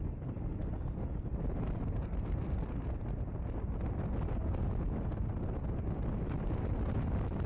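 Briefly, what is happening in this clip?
Wind buffeting the microphone on the outside of a moving car, mixed with road and engine noise, growing louder as the car gathers speed.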